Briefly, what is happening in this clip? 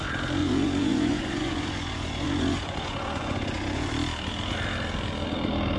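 Off-road dirt bike engine running hard over rough trail.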